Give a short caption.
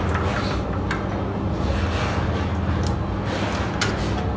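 Hands handling a compression tester's hose and fittings on an Audi 2.7 TDI V6 engine, moving it from one cylinder to the next: scattered clicks, taps and scrapes of metal and plastic over a steady low hum. The engine is not being cranked.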